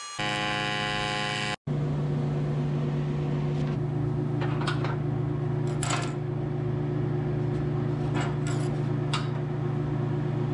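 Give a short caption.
Miller TIG welder buzzing steadily as the arc runs, a mains-pitched hum through several short welding takes cut together, with a few light clicks from the work.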